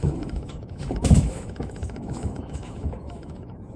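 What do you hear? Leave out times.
Schnoodle playing with a toy bird: a run of light taps and scuffles from its paws and claws on rug and carpet.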